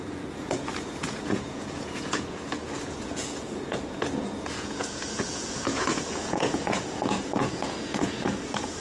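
Glue-and-soap slime being stirred in a clear plastic box: irregular clicks and taps of the mixing utensil and the tilted box against the plastic and the table. The taps are sparse at first and come thick and fast over the last few seconds.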